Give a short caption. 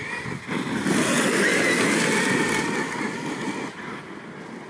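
Brushless electric RC monster truck (Traxxas E-Revo on a 4S LiPo pack) running.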